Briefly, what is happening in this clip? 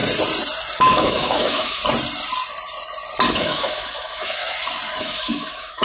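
Raw mutton frying in hot oil and masala in an aluminium pressure cooker, sizzling, while a steel ladle stirs it and knocks and scrapes against the pot now and then.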